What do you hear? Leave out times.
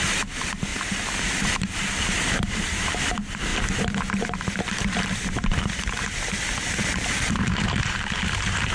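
Waterfall pouring down close by: a dense rush of falling water and spray, with frequent sharp spatters of drops hitting the camera.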